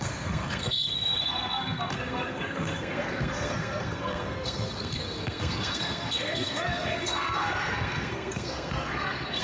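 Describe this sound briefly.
Indoor basketball game: a basketball bouncing on a hardwood court.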